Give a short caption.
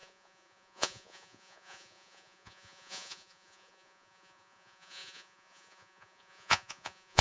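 Plastic case of an Acer Aspire laptop being turned over and handled on a workbench.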